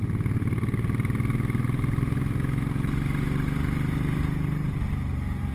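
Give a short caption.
Cruiser motorcycle engine running under way, with the note dropping and climbing several times through the bends as the rider changes throttle and gear. Wind rushes steadily over the microphone.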